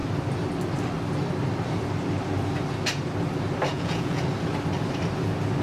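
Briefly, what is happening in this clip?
Steady rumble of a working ramen kitchen, with a noodle boiler and kitchen machinery running, and many scattered clinks and knocks of utensils, bowls and wire noodle strainers on steel.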